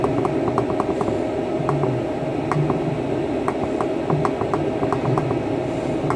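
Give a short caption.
Push buttons on a Charsoon Antimatter balance charger clicking as they are pressed over and over to step the charge current up and down: sharp, irregular ticks, some in quick runs. A steady faint hum sits underneath.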